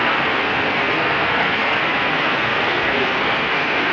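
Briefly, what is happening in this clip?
Steady, loud rush of water from an artificial surf-wave machine, a thin sheet of water pumped at speed up a padded slope.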